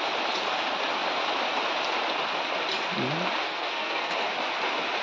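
Steady heavy rain pouring down onto a flooded, waterlogged yard.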